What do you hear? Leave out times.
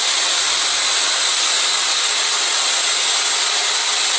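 A handheld electric motor tool running steadily at full speed.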